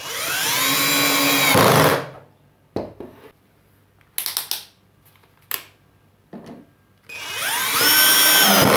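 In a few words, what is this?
cordless drill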